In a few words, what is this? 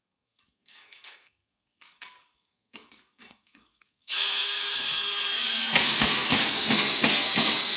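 cordless drill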